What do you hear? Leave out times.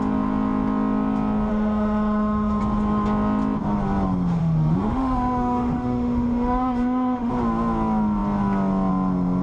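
Honda Cup race car's four-cylinder engine under racing load, heard from inside the cockpit.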